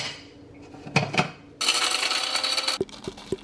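Morning coffee being made: cups and utensils clinking, a machine hissing steadily for about a second near the middle, then light quick taps about four a second.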